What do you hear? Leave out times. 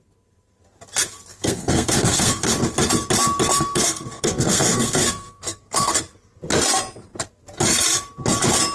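Great Northern Little Bambino popcorn machine's stainless steel kettle being tipped and rattled by hand, metal clattering with popcorn spilling out and a squeak coming and going. Later, quieter rustling and knocks as the plastic popcorn tray is handled.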